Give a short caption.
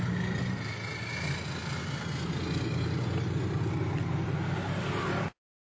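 Heavy truck engines running with road-traffic noise, a steady low drone.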